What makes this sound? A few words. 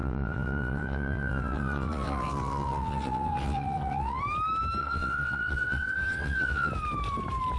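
police siren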